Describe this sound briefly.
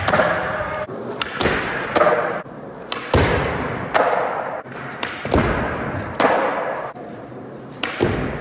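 Skateboard on Thunder 148 Hollow Light trucks rolling on a concrete floor, with a long series of sharp knocks from tail pops, landings and the board hitting ramps and ledges, echoing in a large hall.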